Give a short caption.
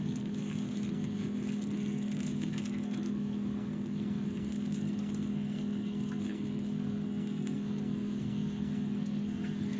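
Small motor running with a steady low hum, with faint scattered crackles from shallots and garlic starting to fry in the wok.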